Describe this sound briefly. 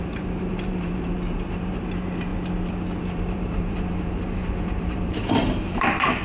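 Hard cheese grated over a plate of spaghetti, with faint scraping ticks over a steady low hum.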